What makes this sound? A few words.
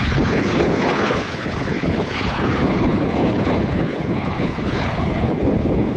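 jet airliner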